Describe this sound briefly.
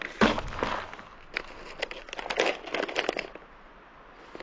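Rummaging through packed gear.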